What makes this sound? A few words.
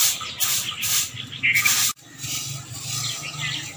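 broom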